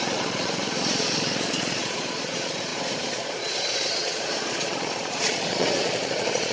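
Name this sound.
vehicle engine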